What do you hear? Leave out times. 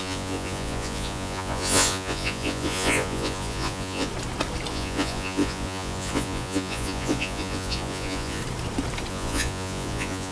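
Close-up eating sounds: faint chewing and clicks of wooden chopsticks against a ceramic bowl.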